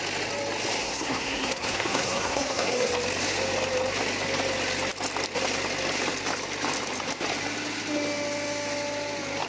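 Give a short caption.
Komatsu crawler bulldozer working: the diesel engine runs steadily under load, with rattling and intermittent pitched squeals from the machine.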